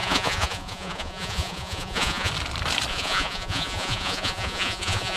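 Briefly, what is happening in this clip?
An inflatable sleeping mat being folded and pressed down to squeeze the air out.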